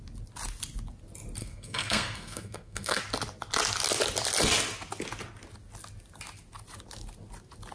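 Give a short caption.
Soft rainbow slime being squeezed, pressed and pulled apart by hand, giving sticky crackling and tearing sounds that come in two busy spells with scattered quieter pops between.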